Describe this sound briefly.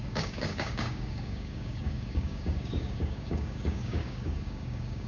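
Light clicks and taps from string being looped and tied around bamboo tomato stakes.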